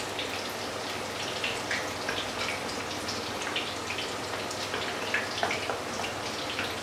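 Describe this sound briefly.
Potato fritters frying in hot oil in a pan: steady sizzling with many scattered crackles and pops.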